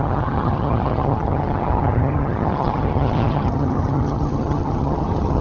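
Steady low rumbling outdoor noise that rises and falls a little, with no distinct event standing out.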